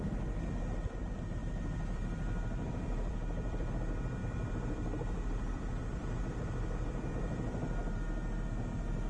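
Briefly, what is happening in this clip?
Helicopter engine and rotor heard from inside the cabin in flight: a steady low rumble with several high, unchanging whine tones over it.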